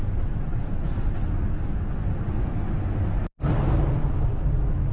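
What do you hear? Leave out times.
Steady road and engine rumble inside a moving RV's cab at freeway speed.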